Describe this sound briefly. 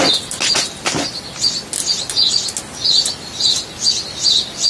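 Hands pressing and adding gritty potting soil around a plant stem in a pot.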